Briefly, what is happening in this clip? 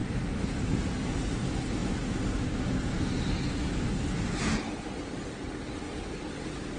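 Car driving on a two-lane road, heard from inside the cabin: a steady low rumble of engine and tyres.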